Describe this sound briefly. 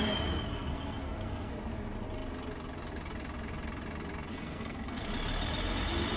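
Scania K270UB bus's five-cylinder diesel engine running under way, heard from inside the passenger cabin, with a loud exhaust beat that sounds like a Lanz Bulldog tractor. The uploader takes this for an exhaust manifold leak or bad valves.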